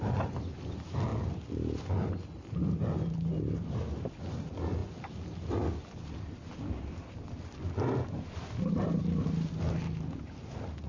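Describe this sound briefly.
American bison in tall grass giving about five low, drawn-out grunts.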